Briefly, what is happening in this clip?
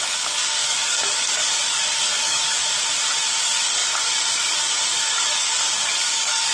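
Steady hiss of recording noise with a faint steady tone running under it, and a few small sharp clicks scattered through.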